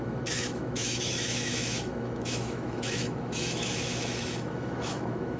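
Small walking robot driven by geared pager motors shuffling over carpet: scratchy scraping noise that starts and stops irregularly in short and longer spurts, over a steady low hum.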